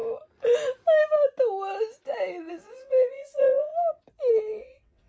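A woman crying with joy: high, wavering tearful wails and whimpers with no words, which stop near the end.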